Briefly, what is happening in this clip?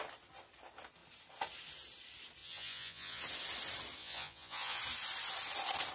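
Peel-and-stick paper wallpaper sheets crackling and crinkling as the backing is peeled and the sheet is pressed onto the wall.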